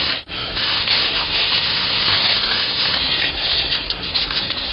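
Dry fallen leaves rustling under a West Highland White Terrier puppy's paws as it runs about, a steady rustle with many small crackles. The sound drops out for an instant about half a second in.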